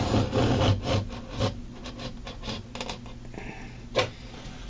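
Utility knife blade scoring a board along a metal square ruler: slow scraping strokes with small ticks as the blade drags through the groove, and one sharp click about four seconds in.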